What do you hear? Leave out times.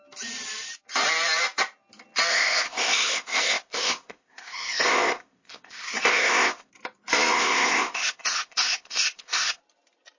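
Workshop tool work.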